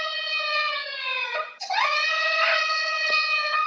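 A young child crying in two long, high wails, each held at a steady pitch for about two seconds and dropping off at the end; the second starts about one and a half seconds in.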